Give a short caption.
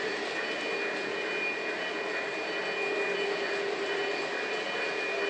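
Lionel O gauge electric model trains running on the layout: a steady whir of motors and wheels on the track, with a steady high whine.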